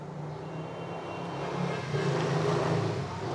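A motor vehicle's engine running in the background, growing louder about halfway through and then fading, as if passing by.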